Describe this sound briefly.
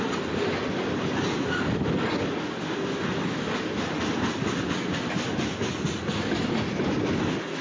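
Tank cars of a slow oil train rolling past, steel wheels clicking over the rail joints in a steady, continuous rumble.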